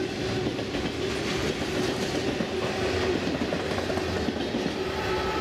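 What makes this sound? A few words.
freight train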